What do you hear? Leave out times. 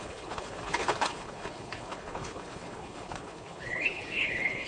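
Hands repotting succulents: soil and plant rustling and scraping.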